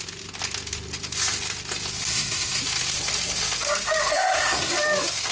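Fried rice sizzling in a pan over a gas flame, with a metal spatula clicking and scraping against the pan as it is stirred; the frying gets louder about a second in. A rooster crows once, about three and a half seconds in, lasting just over a second.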